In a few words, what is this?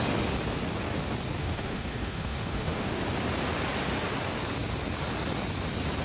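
cleaning nozzle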